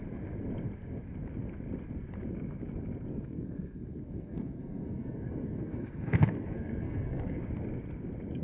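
Mountain bike riding over a rough dirt trail: wind buffeting the microphone and the steady noise of tyres and bike over uneven ground, with small knocks and one sharp loud knock about six and a half seconds in.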